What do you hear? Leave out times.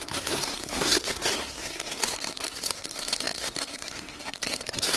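Plastic packets and a plastic bag crinkling and crackling as they are handled, torn open and emptied by hand.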